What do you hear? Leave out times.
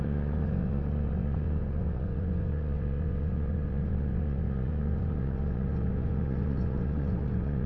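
Honda Ruckus scooter's small single-cylinder four-stroke engine running at a steady cruising speed under way.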